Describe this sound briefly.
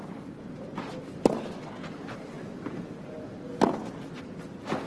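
Tennis ball struck back and forth in a long baseline rally.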